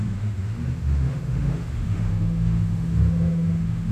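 Bullroarer whirled on its cord: a loud, low roar that wavers in strength.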